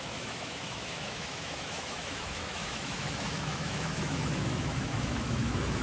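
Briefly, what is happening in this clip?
Shallow mountain stream running over rocks and small cascades.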